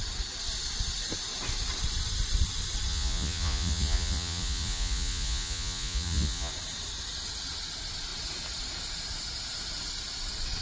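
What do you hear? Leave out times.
Steam locomotive hissing steam steadily.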